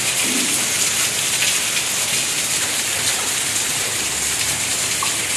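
Steady rain falling on a wet street, an even hiss; it cuts off suddenly near the end.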